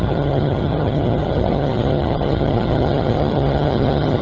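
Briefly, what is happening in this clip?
Ocean surf breaking and washing over a rock shelf, a steady rushing with wind buffeting the microphone.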